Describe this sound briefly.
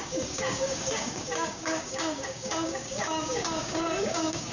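Voices humming or singing a wordless tune in short held notes that step up and down, over a regular beat of sharp taps.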